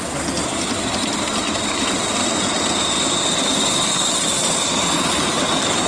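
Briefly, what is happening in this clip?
Live-steam model locomotives running on garden-railway track: steady steam and running noise from the engines and wheels on the rails.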